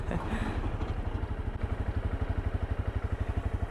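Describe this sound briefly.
Honda CRF250L's single-cylinder four-stroke engine idling steadily with an even low beat while the bike stands still.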